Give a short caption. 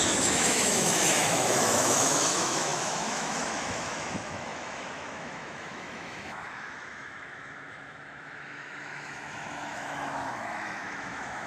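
Jet airliner passing low overhead, its engines loud.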